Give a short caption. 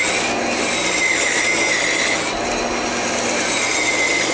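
Bandsaw running and cutting through a thick wooden spoon blank: a steady rasping cut with a high whine that drops in pitch a couple of times.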